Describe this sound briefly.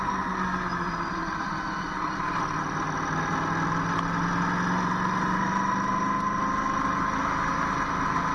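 Road traffic on a congested road: vehicle engines running steadily, with a pitched engine tone that slowly rises and falls.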